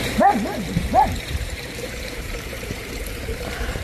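Small pond waterfall running steadily, with two short whines from a puppy about half a second and a second in, each rising and falling in pitch.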